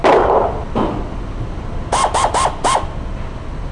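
Hands-on work under a lifted car: a loud sharp clatter, a lighter knock, then four short squeaks in quick succession.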